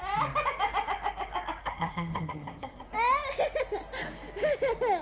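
Laughter in quick repeated bursts. About three seconds in, a toddler starts to wail and cry.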